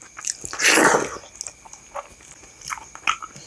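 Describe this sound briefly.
Close-up eating sounds of a person chewing and biting food.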